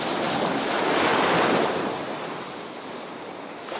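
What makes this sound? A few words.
ocean waves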